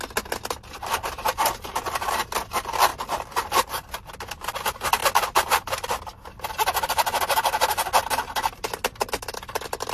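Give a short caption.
Fingernails tapping and scratching on a hard plastic object: quick irregular taps.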